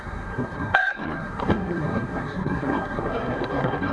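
A short horn toot, one brief pitched blast about a second in, over a steady rush of wind and road noise.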